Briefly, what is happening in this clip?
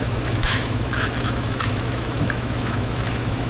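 Plastic blind-bag toy wrapper crinkling and crackling in short irregular bursts as hands pull and twist at it, with a steady low fan hum underneath.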